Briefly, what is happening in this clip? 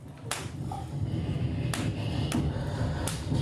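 A steady low rumble with four sharp knocks.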